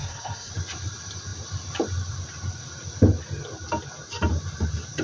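Fish frying in a pot of hot oil with a faint steady sizzle. A wooden spatula and a slotted spoon click and knock irregularly against the pot and the fish pieces, the sharpest knock about three seconds in and several more near the end.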